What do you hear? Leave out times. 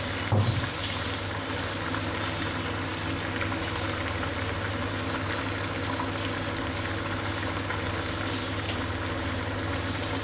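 Spicy sauce with chicken feet, liver and gizzard simmering in a frying pan, bubbling and sizzling steadily as the liquid cooks down, over a steady low hum. A few short knocks are heard.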